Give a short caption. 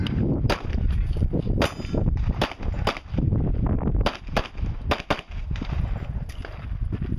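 Pistol fired in quick strings of several sharp shots, with short pauses between the strings as the shooter moves through a practical-shooting stage.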